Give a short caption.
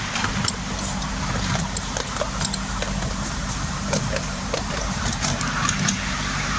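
Miniature railway locomotive running along the track.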